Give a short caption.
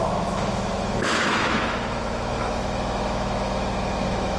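Stationary Nagoya subway 2000-series electric train humming steadily at the platform.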